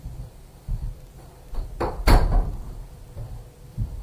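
A room door being shut: a loud thud as it closes, a little over two seconds in, with a couple of softer knocks before it.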